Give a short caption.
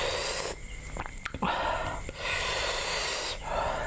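Close-miked mouth and breath sounds of a person eating.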